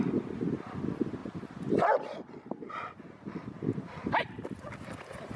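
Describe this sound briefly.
Rottweiler barking during bite-work training.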